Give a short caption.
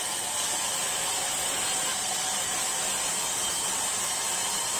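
Large vertical band saw running steadily with a high-pitched whine as it cuts a log lengthwise.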